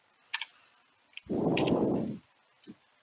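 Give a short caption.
Typing on a computer keyboard: quick, irregular clusters of key clicks.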